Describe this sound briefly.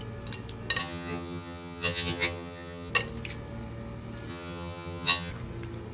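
A metal spoon stirring chickpea and potato chaat in a glass bowl, clinking against the glass at irregular intervals, over a faint steady low hum.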